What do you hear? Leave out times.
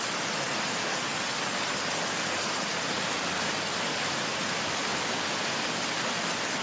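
Waterfall: a steady, unbroken rush of falling water, bright and hissy with little deep rumble.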